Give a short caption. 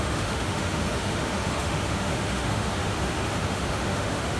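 Mesh-belt veneer dryer running.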